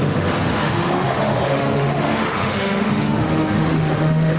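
Several banger racing cars' engines running together as the pack races past, their engine notes rising and falling as the drivers rev and lift.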